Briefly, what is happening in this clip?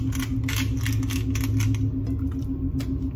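Hand salt grinder being twisted.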